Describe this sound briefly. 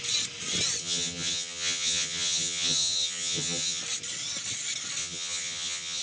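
Corded angle grinder with an abrasive disc grinding along the edge of a stone slab. The gritty grinding swells and drops repeatedly as the disc is pressed on and eased off.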